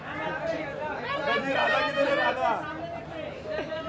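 Chatter of several voices talking over one another, with no one voice standing out.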